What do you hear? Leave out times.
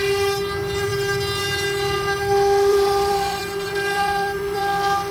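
CNC router spindle running at a steady high-pitched whine while its bit carves a floral pattern into a wooden panel, with a rough cutting rasp that swells and eases as the bit moves through the wood.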